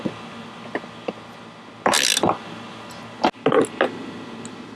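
Hand ratchet with a 13 mm socket loosening a bolt, clicking in short bursts: a few scattered clicks, a louder run of ratcheting about two seconds in, and another short run about a second and a half later.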